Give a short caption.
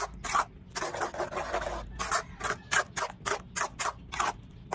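A spoon scraping against a metal pan while stirring thick spaghetti sauce with sliced hotdogs.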